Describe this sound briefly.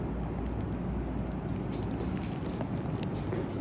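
Dogs moving about: scattered light clicks and jingles, such as collar tags and claws on the floor, over a steady low hum.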